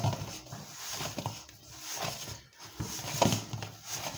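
Hands kneading oiled chapati dough in a stainless steel bowl: irregular soft squishing and rubbing as the dough is pressed and turned, with dull thumps, the loudest a sharp knock near the end.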